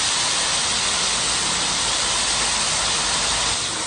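Chow mein (chicken, vegetables and boiled noodles) sizzling steadily in hot oil in a pan, an even hiss that drops a little near the end.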